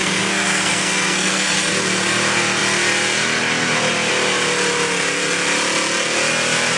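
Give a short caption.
Lifted square-body pickup's engine held at high revs as the truck plows through deep mud and water, with a steady hard-working note.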